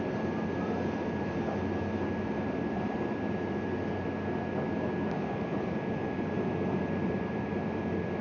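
Steady running noise heard inside a moving Class 345 (Bombardier Aventra) electric train carriage: the rumble of wheels on rails and the car body, with a thin, steady high tone above it.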